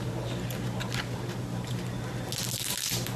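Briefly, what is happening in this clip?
Soft chewing with small scattered mouth clicks.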